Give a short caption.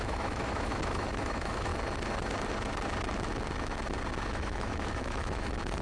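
Helicopter engine and rotor noise, loud and steady throughout.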